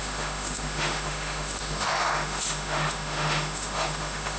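Steady electrical mains hum in the microphone and sound system, with a brief faint noise about two seconds in.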